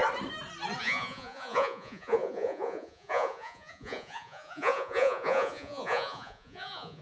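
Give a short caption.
A pit bull-type dog barking and yipping in short, irregular bursts, over people's voices.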